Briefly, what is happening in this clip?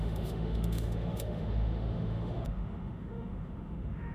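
A motor vehicle's engine running nearby.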